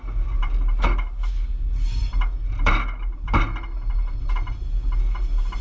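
Diesel locomotive on the move: a steady low rumble with irregular metallic clanks and knocks from the wheels and running gear over the track.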